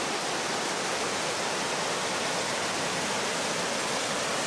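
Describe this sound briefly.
Ocean surf on a sand beach: a steady, even rush of water noise.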